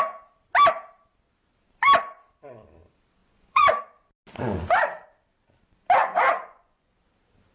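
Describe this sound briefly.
Border collie barking over and over.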